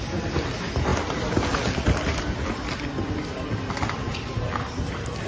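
A pony's hooves cantering on a sand arena surface: uneven low thuds as it goes round the course.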